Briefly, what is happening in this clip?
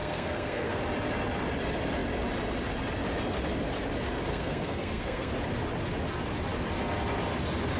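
Freight cars of a mixed freight train rolling past at speed: a steady rumble with a rapid clickety-clack of wheels over the rail joints.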